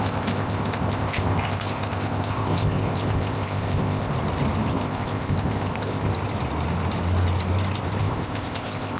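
Steady rain falling, a continuous wash of water sound with scattered drips tapping throughout.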